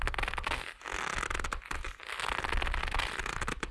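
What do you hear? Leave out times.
Black leather gloves rubbed and squeezed close to a binaural microphone, giving a dense, crackling leather creak with a few brief pauses.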